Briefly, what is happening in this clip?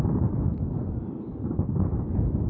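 Aerial firework shells bursting in quick succession, heard from afar as a continuous low rumble with several sharper booms.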